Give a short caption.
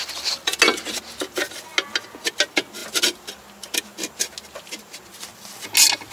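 Ratchet wrench clicking in short runs of strokes.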